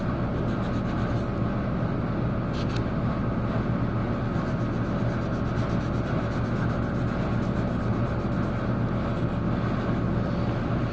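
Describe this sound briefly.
Truck engine running steadily, heard from inside the cab: an even low drone with a faint hiss over it.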